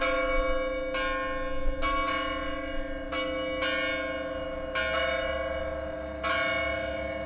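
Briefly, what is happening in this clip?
Church bells ringing.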